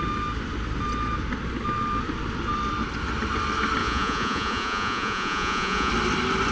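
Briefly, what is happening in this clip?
Diesel engines of a crawler bulldozer and tipper dump trucks running.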